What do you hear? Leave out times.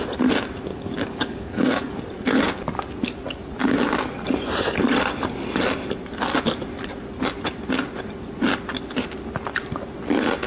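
Biting and chewing whole pickled cucumbers: crunches come in irregular clusters.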